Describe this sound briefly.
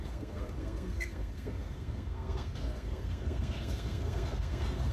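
Shatabdi Express passenger coach running at speed, heard from inside the carriage.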